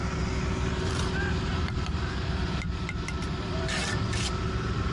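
An engine running steadily with a low hum, with a few sharp knocks around the middle and a brief rush of noise about four seconds in.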